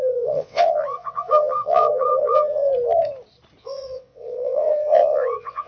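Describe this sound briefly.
Recorded cooing of spotted doves, zebra doves and Barbary (ringneck) doves layered over one another.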